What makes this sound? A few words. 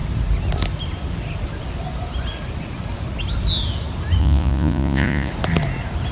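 birds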